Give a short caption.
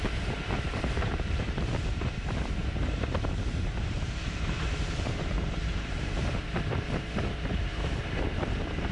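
Wind buffeting the microphone over the steady drone of a Mariner outboard motor running at speed and the rush of its churning wake.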